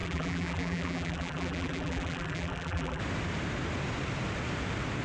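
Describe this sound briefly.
Steady, loud rush of airflow over the microphone of a camera mounted outside a single-engine light aircraft in flight, with the propeller engine running under it.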